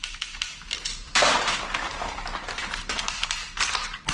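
Hard plastic toy guns being handled and set down in a heap, with many sharp clicks and clattering knocks and a short rustling scrape about one and a half seconds in.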